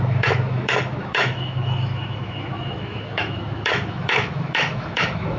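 Hammer blows on metal, sharp and evenly spaced at about two a second: four strikes, a pause of about two seconds, then six more, over a steady low hum.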